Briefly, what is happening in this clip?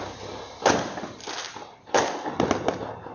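Fireworks and firecrackers going off in a dense barrage.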